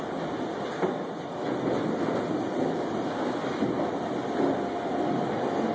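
Steady mechanical rumble of a log crane slewing with a grapple load of logs, with a faint steady whine coming in about five seconds in.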